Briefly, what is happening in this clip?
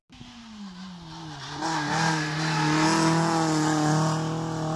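Small race car engines revving hard through tight slalom bends, several cars in turn. Each engine note climbs under acceleration and drops away abruptly at each lift off the throttle or gear change.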